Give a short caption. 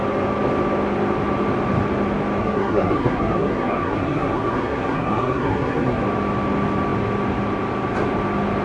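Saikyo Line 205 series electric train running at a steady speed, heard from inside a motor car: a steady, multi-tone whine from its externally fan-cooled MT61 traction motors over the rumble of wheels on rail, with a few faint clicks.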